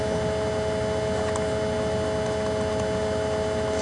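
Steady electrical hum in the recording's background: a few even tones held without change over a low buzz.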